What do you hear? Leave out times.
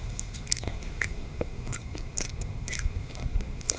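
Close-miked ASMR mouth sounds.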